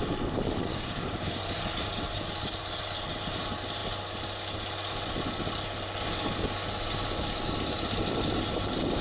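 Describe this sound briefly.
John Deere 7720 tractor's six-cylinder diesel engine running steadily as it pulls a precision planter with a front seedbed cultivator over tilled ground, growing louder as it comes close.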